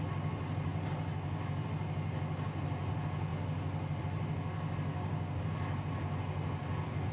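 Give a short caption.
355 cubic-inch small-block Chevy V8 race engine, with a flat-tappet solid cam and 14:1 compression, running on an engine dyno after a full-throttle pull.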